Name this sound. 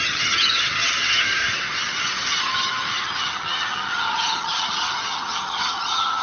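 animal chorus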